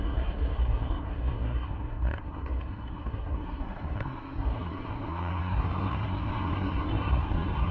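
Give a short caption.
Motorcycle running on the road, its engine note mixed with heavy low wind rumble on the microphone.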